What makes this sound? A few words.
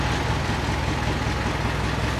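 forklift engine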